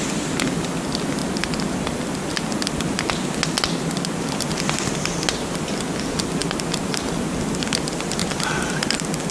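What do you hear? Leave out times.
Small wood fire crackling in a stainless twig stove: irregular sharp pops and ticks over a faint steady hiss.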